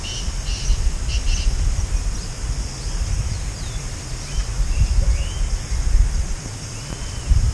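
Outdoor mountain-forest ambience: a steady high insect drone, with a few faint bird chirps scattered through, over a low, uneven rumble of wind on the microphone.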